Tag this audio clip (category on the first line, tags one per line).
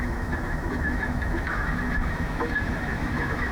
Soundscapes > Nature
modified-soundscape
weather-data
data-to-sound
natural-soundscape
field-recording
Dendrophone
nature
raspberry-pi
soundscape
phenological-recording
alice-holt-forest
sound-installation
artistic-intervention